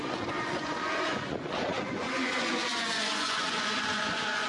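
Sports car engine accelerating on the track, its note climbing in pitch from about two seconds in.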